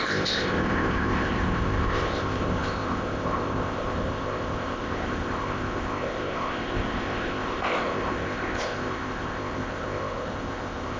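Steady mechanical hum of shop kitchen equipment. It carries a few light clicks at the start and one sharp metallic knock about eight seconds in, where a stainless steel syrup pitcher is set down on a metal tray.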